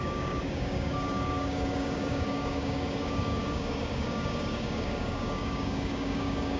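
Heavy diesel engines of a dump truck and asphalt paving equipment running steadily, with a backup alarm beeping about once a second.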